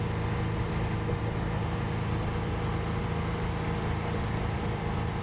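Kenworth K100C Aerodyne cab-over truck's diesel engine running steadily at road speed, heard from inside the cab: a low drone with road and wind noise over it.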